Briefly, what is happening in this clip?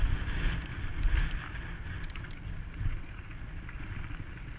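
Mountain bike descending a dry dirt trail at speed: wind buffeting the helmet-camera microphone, with tyres rolling over the dirt and irregular knocks as the bike rattles over bumps.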